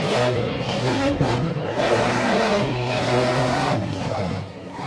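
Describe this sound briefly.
Monster truck engines revving hard as the trucks launch and race down a drag strip.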